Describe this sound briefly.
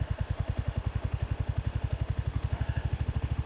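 Royal Enfield Hunter 350's single-cylinder engine running steadily as the bike is ridden along a sandy trail, its exhaust pulses regular throughout.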